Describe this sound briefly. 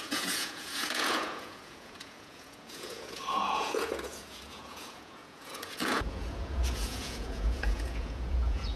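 A few separate knocks and scrapes of hard objects.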